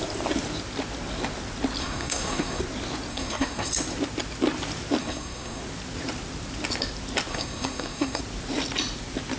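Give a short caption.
A person eating hot pot soup close to the microphone.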